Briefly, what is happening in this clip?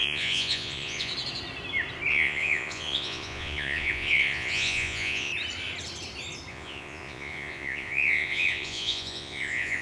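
Several songbirds chirping and singing in short, overlapping phrases, over a faint, steady low background noise.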